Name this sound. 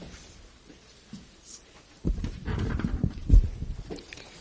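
microphone handling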